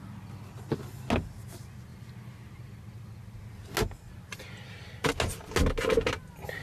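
Sharp clicks and knocks of handling inside a car cabin: one about a second in, a louder one just after, another at about four seconds, and a quick run of them near the end, over a steady low hum.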